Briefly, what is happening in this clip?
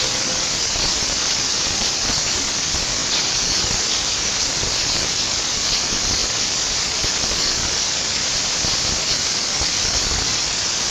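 BOPP adhesive tape slitting machine running at speed: a loud, steady hiss of the wide tape unwinding and the slit strips rewinding onto rows of small rolls.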